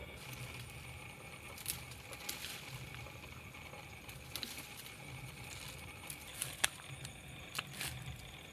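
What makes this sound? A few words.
dry leaves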